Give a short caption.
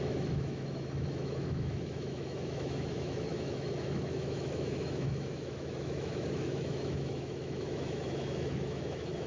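Light helicopter in cruise heard from inside the cabin: a loud, steady drone of engine and rotors with a strong low hum under a rushing noise.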